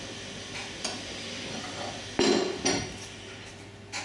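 Steel tooling being handled at a hand arbor press: a small knock, then two sharp metallic clinks about half a second apart past the middle, the first ringing on briefly.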